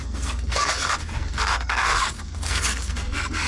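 Thin styrofoam scraping and rubbing against Reflectix foil insulation as it is pushed into the gap, in a series of short scrapes. The longest scrapes come about a second in and around two seconds.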